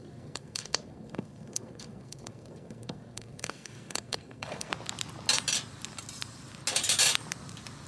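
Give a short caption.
Wood fire of twigs and split firewood burning in a folding stainless-steel fire pit, crackling with sharp scattered pops over a steady low hiss.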